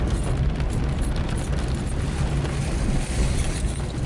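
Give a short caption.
Rain on a moving car's windshield and roof, heard from inside the car, over a steady low rumble from the road and engine and the hiss of tyres on the wet road.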